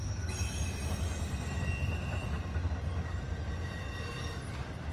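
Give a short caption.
Double-stack intermodal well cars of a freight train rolling past: a steady low rumble of steel wheels on the rails, with high wheel squeals coming and going.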